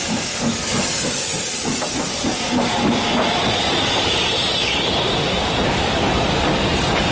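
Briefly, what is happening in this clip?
Southern Railway S15 class steam locomotive No. 847 running past at close range with steam hissing.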